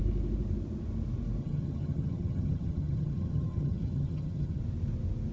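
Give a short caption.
Low, steady rumble of road and engine noise heard inside a Mercedes-Benz car's cabin while driving.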